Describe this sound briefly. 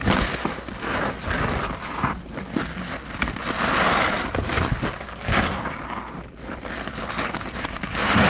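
Soapy sponges squeezed by gloved hands in a basin of sudsy water.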